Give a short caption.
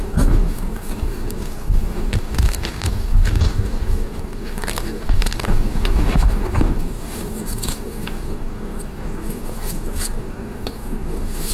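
Reformed gym chalk discs being squeezed and crumbled in bare hands over a tub of loose chalk powder.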